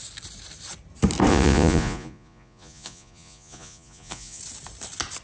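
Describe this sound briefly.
Close handling of a knitted cotton-polyester sweater and its care labels.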